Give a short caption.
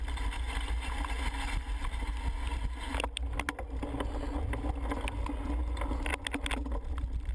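Steady wind rumble on a helmet-mounted camera's microphone while riding a cyclocross bike over grass and dirt, with a few sharp knocks from bumps in the course.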